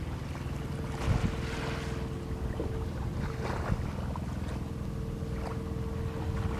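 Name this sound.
boat motor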